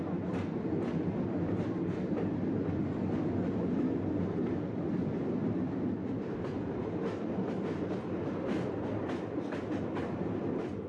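750 mm narrow-gauge steam train running, heard from an open wagon: a steady wheel rumble with irregular clicks over the rail joints. The noise drops off near the end.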